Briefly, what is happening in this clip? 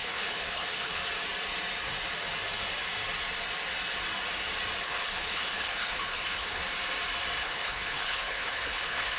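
Steam locomotive hissing steam: a loud, continuous hiss.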